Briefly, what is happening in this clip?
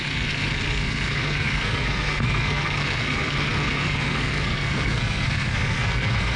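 The diesel engine of an International ProStar semi tractor idling steadily with its hood open.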